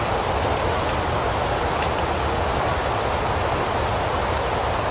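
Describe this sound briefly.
Steady background ambience: an even hiss with a low rumble underneath, unchanging and with no distinct events.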